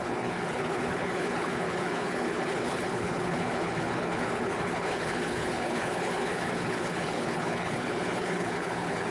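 Steady driving noise from inside a moving pickup truck: tyres hissing on wet pavement over a low engine hum.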